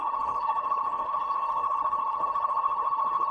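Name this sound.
station bell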